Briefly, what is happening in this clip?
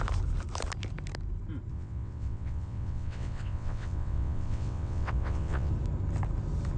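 Steady low rumble of a car driving, heard from inside the cabin.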